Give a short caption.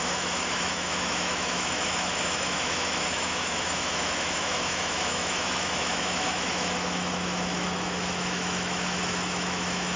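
Perkins 2200 series diesel generator engine running steadily at governed speed while carrying about 194 kW on a load bank, with a steady drone.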